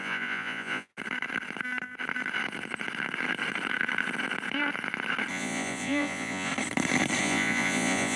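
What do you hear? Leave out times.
Handheld spirit box sweeping through radio stations.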